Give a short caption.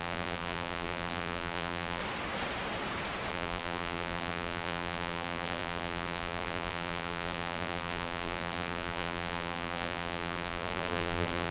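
Steady rain falling.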